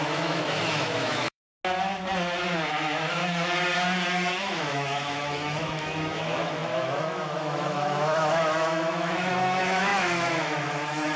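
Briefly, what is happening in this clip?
Racing motorcycle engines revving hard and passing close by, their pitch sweeping up and down again and again.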